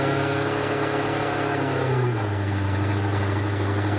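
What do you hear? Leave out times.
Koenigsegg Agera RS's twin-turbo V8 started.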